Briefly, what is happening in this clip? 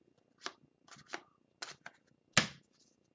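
Hockey cards handled on a tabletop in a few light clicks and taps.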